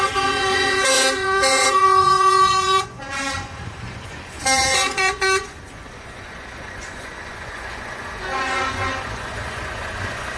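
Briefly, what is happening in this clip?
Truck air horns sounding in repeated long blasts at several different pitches over the low rumble of truck engines.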